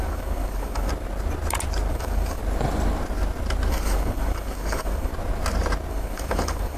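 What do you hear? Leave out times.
Scattered light clicks and taps of a plastic thermostat housing being handled while its top screw comes out and the front cover is unclipped, over a low steady hum.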